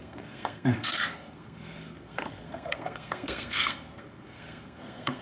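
Metal spatula scraping and clinking as fried rice is scooped from the wok and tipped into an aluminium foil tray. There are two loud scrapes with the rice rustling, about a second in and again midway, and lighter clinks between them.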